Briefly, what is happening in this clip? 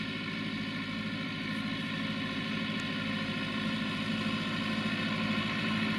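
Belarus MTZ 892.2 tractor's four-cylinder diesel engine running steadily and growing louder as the tractor approaches.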